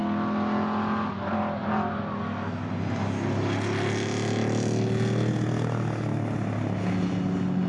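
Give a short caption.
Historic GT and touring race cars running past on the circuit, their engines loud and continuous.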